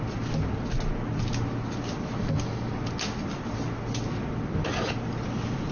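Trading cards and their pack packaging being handled: scattered light clicks and crinkles, a few sharper ones, over a steady low hum.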